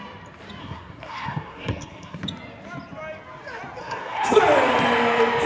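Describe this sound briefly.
Basketball game sound in a gym: a ball bouncing on the hardwood court.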